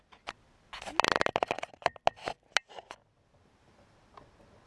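Handling noise from the camera being moved and a clear plastic container being set against a mower deck: a string of clicks and a quick dense rattle, stopping about three seconds in.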